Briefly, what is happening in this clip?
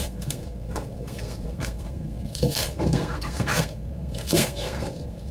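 Kitchen knife chopping green onions on a plastic cutting board: a series of sharp knocks.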